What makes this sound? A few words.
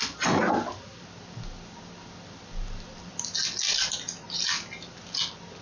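foil wrapper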